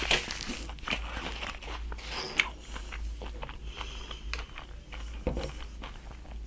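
Close-up eating sounds: a person chewing and biting food, with many small irregular crunches and clicks.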